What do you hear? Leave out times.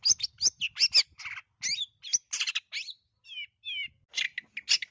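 Long-tailed shrike (East Java cendet) singing.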